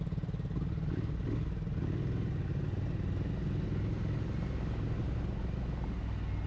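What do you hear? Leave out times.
Triumph motorcycle engine idling steadily while stopped.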